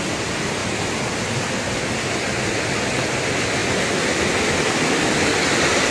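Steady rush of flash-flood water flowing down a canyon creek, growing slightly louder.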